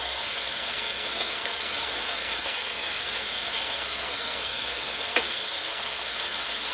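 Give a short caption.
Chopped celery, tomato and onion frying in oil in a sauté pan: a steady sizzle.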